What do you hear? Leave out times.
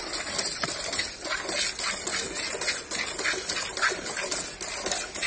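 Cow being milked by hand, jets of milk squirting one after another into a metal bucket in a steady rhythm.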